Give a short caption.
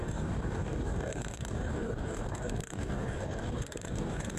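Seatpost-mounted camera rattling hard against its mount on a road bike coasting downhill, many quick knocks over a steady rush of wind and tyre noise on the asphalt.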